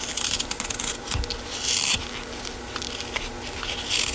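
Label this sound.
carving knife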